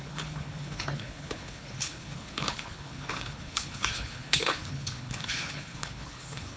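A person eating fried chicken by hand: irregular chewing and lip-smacking clicks, the sharpest about four and a half seconds in.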